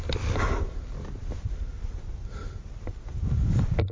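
Wind gusting over a helmet-mounted action camera's microphone as a heavy, uneven rumble, with a few faint clicks.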